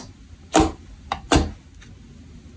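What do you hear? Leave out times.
Slime being kneaded and stretched by hand.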